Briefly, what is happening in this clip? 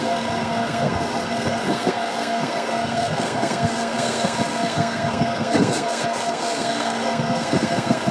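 Wood lathe running with a steady motor hum while a hand-held gouge cuts the spinning wood: a continuous rasping, scraping noise with irregular catches as shavings come off.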